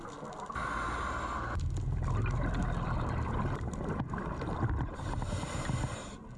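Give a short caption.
Underwater recording.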